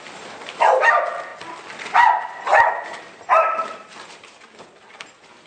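Big dogs barking in play: about six barks, some in quick pairs, ending a little past halfway.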